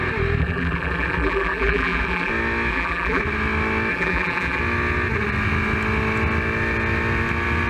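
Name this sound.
race car engine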